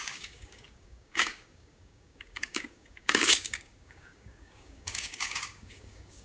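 Magna-Tiles, plastic magnetic building tiles, clacking faintly as they are handled and snapped onto a tower: about five short clicks and clatters, the loudest about halfway through.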